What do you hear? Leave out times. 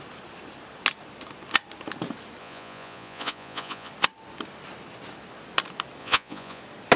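Irregular sharp clicks and clacks of hard plastic and metal being handled: a hard gun case and the parts of a Colt AR-15 A2 rifle being unpacked.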